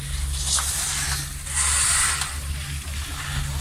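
Riding a chairlift: a steady low rumble with wind on the microphone, and a few brief hissing gusts.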